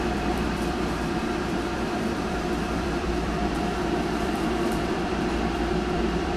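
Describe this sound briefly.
Steady kitchen hum of ventilation and gas burners under pots of boiling bone broth.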